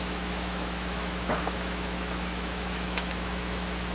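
Steady hiss with a low hum, broken by a few light clicks of hands and small screws on the laptop's case, the sharpest a little before three seconds in.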